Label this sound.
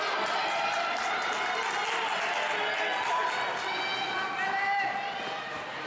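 starting pistol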